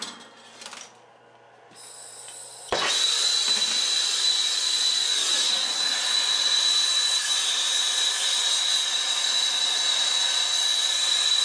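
Air-acetylene torch with a number 3 tip lit with a pop about two and a half seconds in, then burning with a steady loud hiss and a thin high whistle. A few light clicks and knocks of handling come before it.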